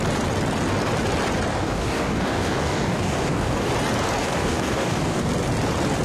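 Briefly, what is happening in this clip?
Loud, steady wind noise on the microphone of a phone carried on a moving motorcycle, blended with the bike's running and road noise.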